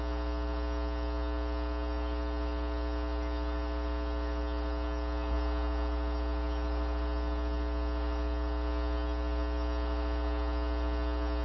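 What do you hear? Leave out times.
Steady electrical mains hum with a stack of even overtones, unchanging and with nothing else over it: the background hum of the meeting room's audio or recording system during a lull.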